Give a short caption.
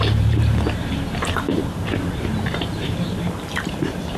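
A person chewing a piece of dark chocolate with the mouth closed: faint, irregular wet mouth clicks and smacks.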